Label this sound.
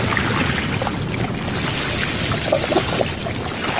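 sea ice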